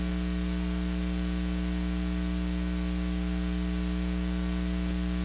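Steady electrical mains hum under a hiss of noise, the noise floor of a silent film's transfer with no soundtrack of its own; a single faint click near the end.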